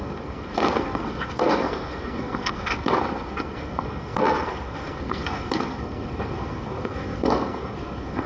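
Tennis ball struck by rackets in a baseline rally on a clay court: six sharp hits, about one to one and a half seconds apart. Fainter footsteps and shoe scuffs on the clay fall between the hits.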